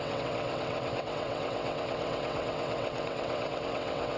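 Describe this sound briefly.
Small two-stroke weed eater engine driving a homemade motorbike, running loudly and steadily under way, its note shifting several times as the throttle or speed changes.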